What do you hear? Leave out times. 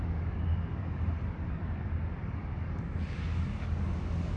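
Steady low rumble of road traffic around the intersection.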